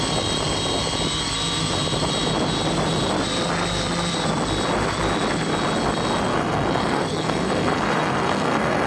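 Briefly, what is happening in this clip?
Octocopter's electric motors and propellers whining steadily, their pitch wavering up and down with throttle changes.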